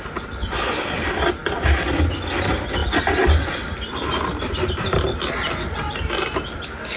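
Handling noise as eggs are moved and held to a candling light: irregular rubbing and scratching with small clicks, and a few soft low thumps about one and a half and three and a half seconds in.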